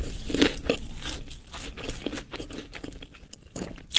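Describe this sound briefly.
Close-miked eating.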